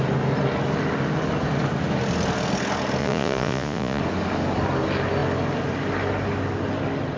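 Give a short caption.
Light two-bladed police helicopter flying low overhead: a steady engine and rotor drone whose pitch shifts a little as it moves.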